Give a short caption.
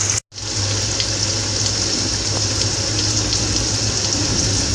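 Flour-coated eggs deep-frying in hot oil in a wok: a steady sizzle.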